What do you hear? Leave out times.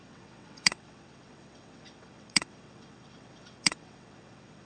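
Computer mouse button clicking.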